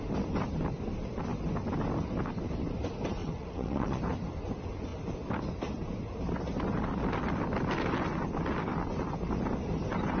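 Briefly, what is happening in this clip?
Passenger train running at speed, heard from a coach window: a steady rumble of wheels on the track with frequent irregular clicks and knocks, and heavy wind buffeting the microphone.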